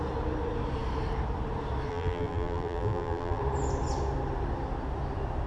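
Steady low outdoor rumble and hiss, with a brief high bird chirp about three and a half seconds in.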